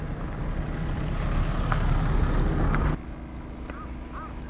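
A low rumbling noise that cuts off suddenly about two and a half seconds in, followed by a run of short, hooked bird calls repeating over the last second or so.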